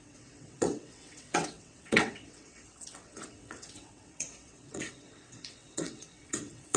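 Spoon mixing thick curd into mashed roasted eggplant in a glass bowl: faint, irregular wet squelching strokes, roughly two a second, starting about half a second in.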